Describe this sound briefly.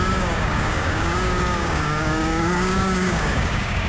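Junior Rotax kart's 125cc two-stroke engine running on track, loud and continuous. Its pitch holds steadily for long stretches.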